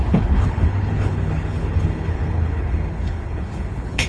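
Street traffic: a steady low engine rumble with a constant low hum.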